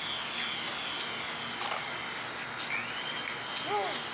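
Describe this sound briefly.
Air Hogs toy remote-control helicopter's small electric rotor motor whining.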